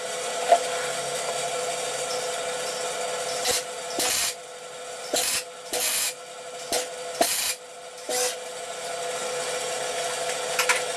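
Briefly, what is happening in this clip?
MIG welder laying short tack welds on a steel box-section frame.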